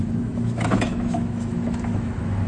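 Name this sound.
hum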